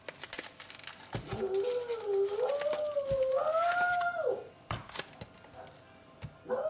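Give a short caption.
A dog howling.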